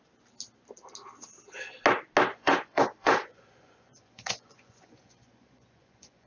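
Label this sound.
knocking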